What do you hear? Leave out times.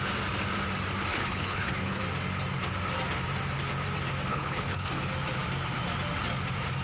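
Heavy diesel engine running steadily with an even low drone, heard from inside a vehicle's cabin.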